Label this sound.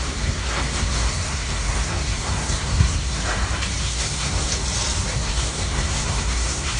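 hose spray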